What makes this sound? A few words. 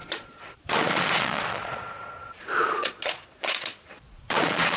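rifle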